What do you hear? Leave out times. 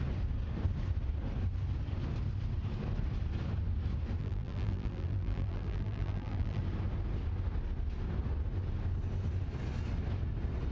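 Double-stack intermodal well cars of a long freight train rolling slowly past: a steady low rumble with many small clicks from the wheels.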